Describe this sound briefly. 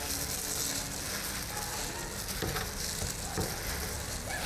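Gloved hands squishing and tossing fresh rice noodles (num banh chok) with prahok sauce in a dish: a steady wet crackle.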